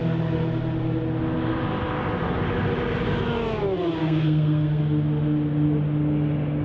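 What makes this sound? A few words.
race car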